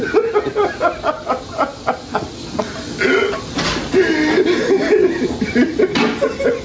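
Men laughing, in short breathy bursts mixed with a few voiced words.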